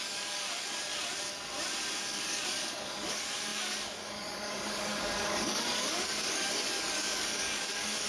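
Air-powered right-angle die grinder running with a small sanding disc on bronze: a steady high hiss and whine whose pitch dips briefly every second or so as the disc is pressed onto the metal, getting louder around five seconds in.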